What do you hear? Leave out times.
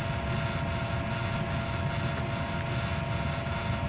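A small electric motor running with a steady hum and a constant whine.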